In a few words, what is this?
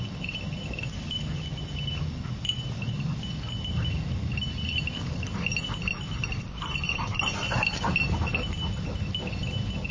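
dog bell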